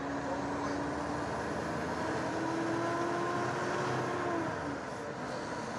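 Intercity coach on the highway: steady engine and road noise, with an engine tone that rises slowly for a few seconds and falls away about four and a half seconds in.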